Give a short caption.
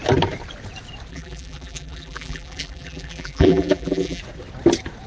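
Gray langurs feeding around plastic trays on bare dry ground: scattered short knocks, scuffs and rustles.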